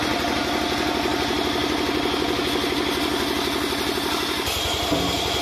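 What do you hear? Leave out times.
Band sawmill running steadily, its blade cutting through timber over a constant machine hum.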